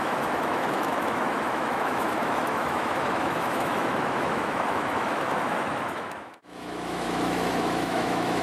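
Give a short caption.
Outboard motor of a coaching launch under way.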